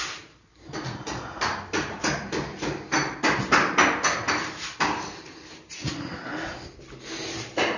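Hand scraper working a plastered wall in quick, irregular strokes, several a second: metal blade scraping and knocking against old plaster.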